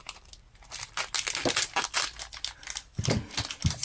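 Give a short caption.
Trading cards being handled and laid down on a playmat: a quick scatter of soft clicks and rustles of card stock.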